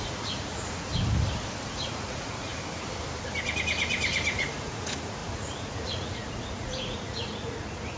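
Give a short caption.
Birds chirping and calling in short notes throughout.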